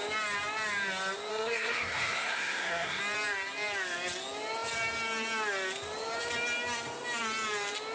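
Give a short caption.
Electric hand planer running as it shaves a wood slab. Its motor whine drops in pitch each time a pass bites into the wood and climbs back as the load comes off, over and over.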